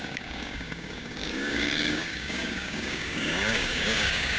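2005 Suzuki RM250's 250 cc two-stroke single engine heard from on board, revving hard as the bike accelerates, its pitch climbing and dropping a few times. There is a sharp click near the start.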